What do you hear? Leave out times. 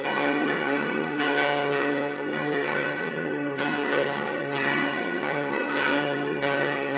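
Full peal of the parish church's tower bells: several large bronze bells, the main four tuned d', f♯', a', b', ringing together in a continuous stream of overlapping strokes.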